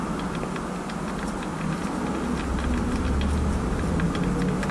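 Scattered small clicks and taps of hands handling and fitting parts and wiring back into an RC truck's chassis.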